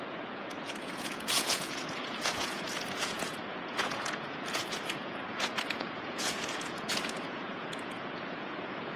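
Irregular rustling and crackling close to the microphone over a steady hiss, in a run of short bursts from about half a second in until near the end, loudest about one and a half seconds in.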